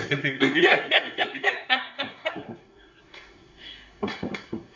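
People laughing loudly in quick bursts. The laughter dies down about three seconds in and picks up again near the end.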